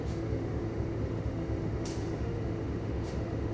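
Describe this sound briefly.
Diesel freight locomotive idling while the train stands stopped: a steady low engine rumble.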